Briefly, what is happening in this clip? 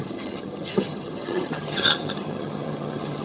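Wooden spoon scraping dry sugar and flour around an enamel saucepan, with a few small knocks.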